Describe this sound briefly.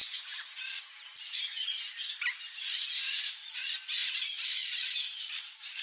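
A mixed flock of feeding birds, yellow-chevroned parakeets and tanagers, calling: high, shrill chirps and chattering calls in busy bouts with short lulls between.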